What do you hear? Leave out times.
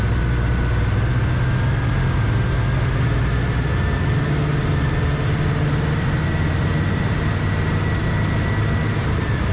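1979 Scorpion Whip TKX snowmobile's two-stroke engine running at low speed while the sled is ridden.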